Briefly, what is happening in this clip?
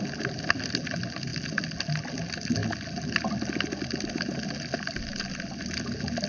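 Underwater coral reef soundscape: a constant dense crackle of tiny clicks, the sound typical of snapping shrimp, over a low rumble of moving water.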